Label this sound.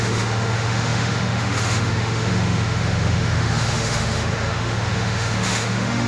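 engine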